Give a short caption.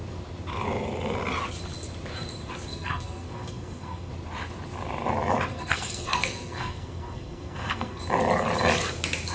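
Dog growling in rough bouts while tugging on a rope toy.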